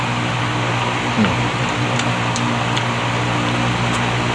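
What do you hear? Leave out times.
Steady hum of an electric fan running.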